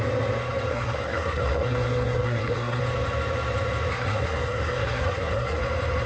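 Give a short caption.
Metal lathe running with its chuck spinning a steel shaft: a steady machine hum with a strong whine and several higher tones.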